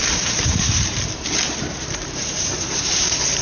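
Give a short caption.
Leafy vegetable plants rustling and crackling as they are handled and picked through by hand, with scattered sharp crackles and a couple of soft low thuds.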